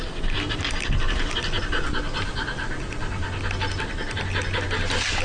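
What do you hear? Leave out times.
Dogs panting in quick, repeated breaths, played back through computer speakers.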